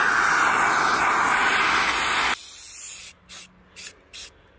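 Gas torch flame burning with a steady hiss as it scorches the edges of carved wooden shingles, shut off abruptly about two and a half seconds in; a few faint clicks follow.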